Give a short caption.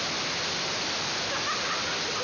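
Waterfall pouring into a rock plunge pool: a loud, steady rush of falling water.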